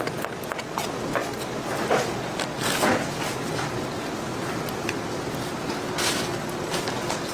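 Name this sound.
knife chopping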